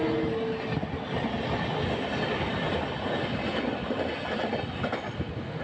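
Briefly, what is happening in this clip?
Loud rail noise of a train running, with the steel wheels of passenger coaches on the adjacent track heard from the open doorway of a moving train.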